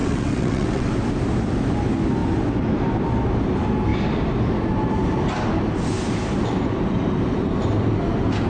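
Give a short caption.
Subway train running through the station on steel wheels, a steady loud rumble.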